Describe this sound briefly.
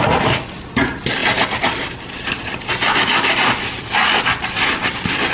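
A sponge scrubbing a soapy kitchen sink basin in uneven rubbing strokes.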